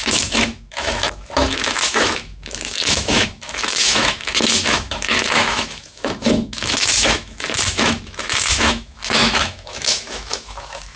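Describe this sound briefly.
Crunchy slime full of foam beads being squeezed, folded and stretched by hand, crackling and popping in repeated bursts, with a few short pauses between handfuls.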